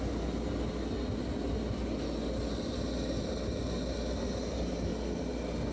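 Roborock Q Revo robot vacuum running over carpet, a steady motor hum with a faint whine.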